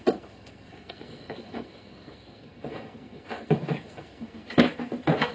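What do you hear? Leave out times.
Hard plastic knocks and clicks from the parts of a Kärcher KNT 4 shop vacuum being handled and fitted together: the motor head set onto and lifted from its container. They come scattered and separate.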